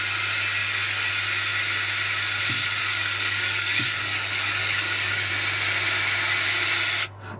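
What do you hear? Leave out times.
Bead blaster in a blast cabinet hissing steadily as it strips paint from a cracked aircraft fairing, over a steady low hum.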